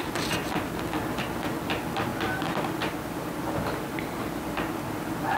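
Kittens mewing: a faint short mew about two seconds in and a clearer, longer one near the end. Light clicks and scratches of small claws on sofa upholstery run under the mews.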